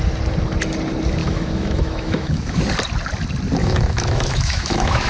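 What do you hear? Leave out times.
Wind buffeting the microphone over choppy water lapping against a kayak's hull, with a few light clicks scattered through.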